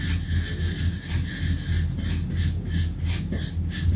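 Black marker rubbing back and forth on paper in quick, faint strokes, about four a second, filling in a solid band. A low steady hum sits underneath.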